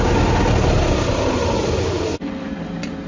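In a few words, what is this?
hammer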